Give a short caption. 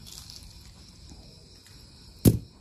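Close-miked eating: chewing and mouth sounds over a mouthful of mutton curry and rice, with irregular clicks and smacks.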